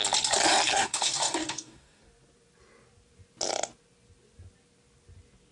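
A man on the toilet making a loud, sputtering fart-like noise for about two seconds, then quiet apart from one brief noise near three and a half seconds in.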